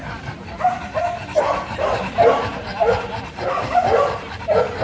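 Dog barking over and over in a run of short barks, two or three a second.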